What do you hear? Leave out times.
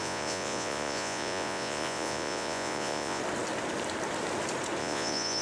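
River water flowing steadily with an even rushing sound.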